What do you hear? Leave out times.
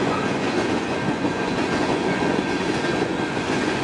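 Freight train cars (tank cars, covered hoppers and an autorack) rolling past on the rails: a steady heavy rumble with wheel clickety-clack over rail joints. A thin, steady high whine runs through it.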